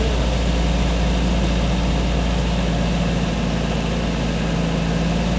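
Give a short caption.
A heavy vehicle's engine idling steadily with a low hum.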